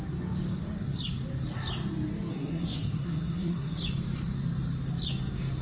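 A bird calling with short, high chirps that fall in pitch, about one a second, over a steady low hum.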